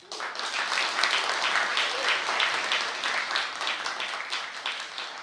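Audience applauding: many hands clapping together, starting about a quarter second in and thinning into scattered separate claps near the end.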